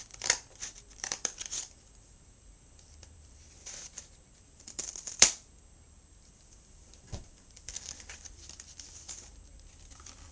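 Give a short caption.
A taped paper mailer being cut open.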